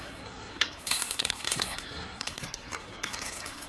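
Crinkling and crackling of an ice pack's plastic wrapper as it is handled. There is a dense flurry of sharp crackles about a second in, then scattered crackles.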